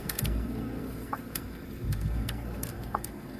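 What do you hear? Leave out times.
Scattered light metallic clicks of a combination spanner on a motorcycle's front brake caliper bolt as the bolt is loosened and handled, over a low rumble.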